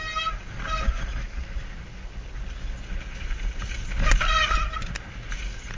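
Mountain bike descending a rough dirt trail at speed: a steady rumble of wind and tyres on the ground, with a few sharp knocks over bumps. The brakes give short, steady squeals at the start, about a second in, and again about four seconds in.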